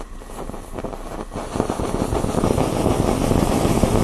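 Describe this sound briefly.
Skewered marshmallows burning, crackling densely and unevenly.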